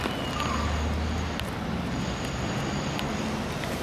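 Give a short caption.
Steady wind noise on a handheld camera's microphone, with low rumbling gusts and a few sharp clicks.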